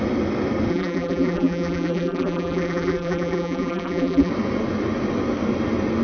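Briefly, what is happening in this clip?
Shinfuji Power Torch cartridge gas torch burning steadily, its flame heating a copper water pipe joint for brazing.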